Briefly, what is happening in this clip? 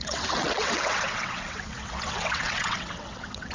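Underwater water ambience: a steady low rumble with trickling water, broken by several louder water swishes.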